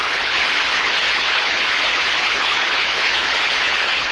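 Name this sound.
audience applause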